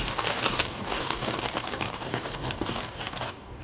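Crinkly rustling with many small crackles as something is handled at close range, dying away a little before the end.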